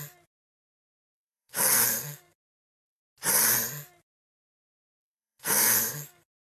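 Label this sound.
lizard digging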